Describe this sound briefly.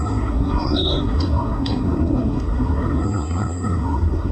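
Birds chirping.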